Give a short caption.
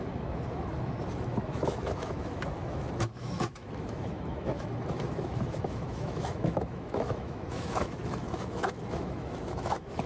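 Steady hum of warehouse conveyors and machinery, with frequent short knocks, clicks and rustles as plastic-wrapped items and a cardboard box are handled at a packing station.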